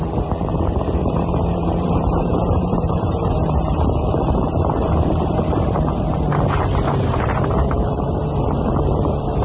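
Outboard motor running steadily as a small boat travels at speed over choppy water, with wind buffeting the microphone and water rushing and splashing along the hull.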